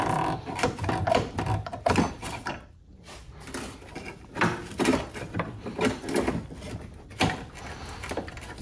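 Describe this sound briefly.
Irregular clicks, knocks and rattles of metal and plastic parts being handled and shifted in a car's engine bay.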